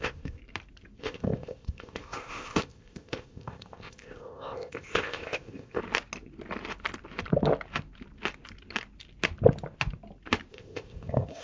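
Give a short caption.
Close-miked eating sounds of fresh whole strawberries being bitten and chewed: wet mouth noises with many short sharp clicks, in bouts separated by brief pauses.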